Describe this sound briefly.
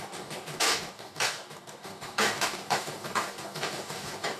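CNY E900 computerized embroidery machine stitching, its needle running in a fast, even, ticking rhythm.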